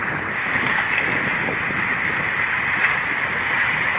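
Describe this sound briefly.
Steady rushing hiss of a kayak gliding through the water, with irregular low buffeting of wind on the microphone.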